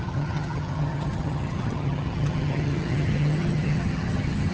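A motor vehicle's engine running, a low hum that steps up slightly in pitch around the middle, over steady street rumble.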